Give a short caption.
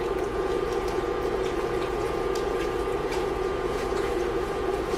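A spoon stirring a thick pot of macaroni, ground beef and melting cheese sauce, a wet sloshing over a steady hum.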